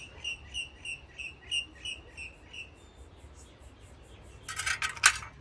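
A small bird chirping in a steady series, about three short chirps a second, fading after about three seconds. Near the end a brief metallic clatter as a hand handles the metal magpie wall art.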